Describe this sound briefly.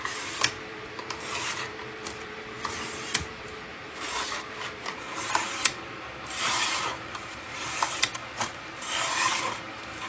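A sliding paper trimmer cutting photo prints: the cutter rasps along its rail in short strokes, and the paper rustles and scrapes on the desk.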